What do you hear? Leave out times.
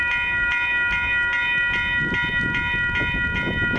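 Railroad grade-crossing warning bell ringing continuously in rapid, even strikes while the gates are down ahead of an approaching train, with low rumbling swells of wind on the microphone underneath.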